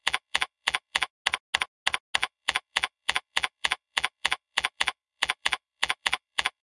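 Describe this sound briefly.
Computer keyboard keystrokes clicking as text is typed.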